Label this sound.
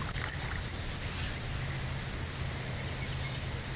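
insect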